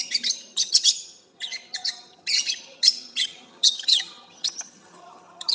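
Pet peach-faced lovebirds singing: a fast, irregular run of shrill, high chirps and squeaks, several a second, thinning out near the end.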